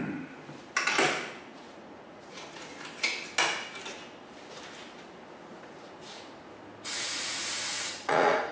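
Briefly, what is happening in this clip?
Workshop tool noises.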